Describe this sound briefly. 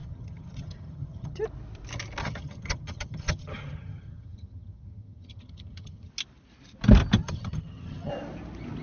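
Keys jangling with small clicks and rattles inside a parked car.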